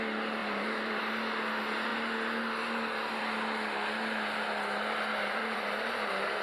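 Pro Stock pulling tractor's turbocharged diesel engine running flat out under load as it drags the sled, one steady engine note over a heavy wash of noise. Near the end the note falls and the sound drops away sharply.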